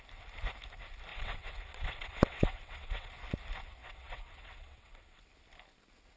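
Bumping and rumbling from a GoPro strapped to a Greater Swiss Mountain Dog as it bounds through deep snow, with a few sharp knocks against the camera near the middle. The noise starts suddenly just after the beginning and dies down toward the end.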